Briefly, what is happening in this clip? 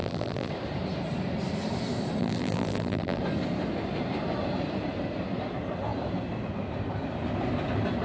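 Intermodal freight train's cars rolling past close by: a steady rumble of steel wheels on rail, with the clickety-clack of wheels over rail joints.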